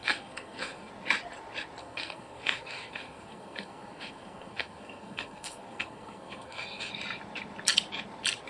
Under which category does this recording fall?
Sound effects > Human sounds and actions